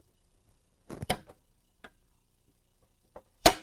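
Metal clicks from hand work on a Rotax engine's fan-belt pulley and flywheel as the crankshaft is turned by hand to work the pulley into place: a short cluster of clicks about a second in, a faint tick near two seconds, and one sharp click near the end.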